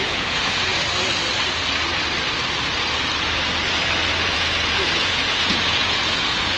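Heavy truck hauling a wind turbine blade on a long multi-axle trailer, passing slowly: a steady low engine hum under an even rushing noise of tyres and road.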